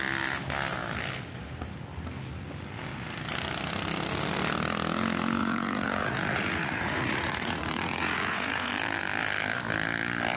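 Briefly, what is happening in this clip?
Motocross dirt bike engines racing on the track, revving up and down as the riders accelerate, shift and back off over the jumps and berms.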